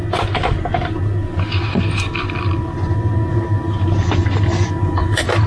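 A steady low hum under a few sharp clicks and knocks as a stainless-steel thermos is picked up and handled, with two quick clicks near the end as it is readied to pour.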